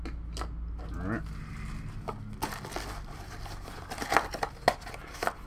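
Small cardboard Funko Mystery Minis blind box being opened and the bagged figure inside handled, giving a run of sharp crinkles and crackles of packaging that grows busier about halfway through.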